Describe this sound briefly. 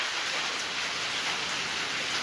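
Steady rain falling, an even hiss.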